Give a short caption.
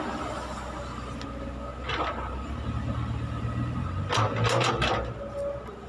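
Caterpillar tracked hydraulic excavator working.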